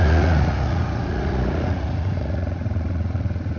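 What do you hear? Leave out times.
200cc four-stroke sport ATV engine revving as the quad is ridden.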